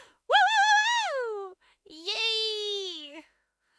AS069238 yeah
voice of user AS069238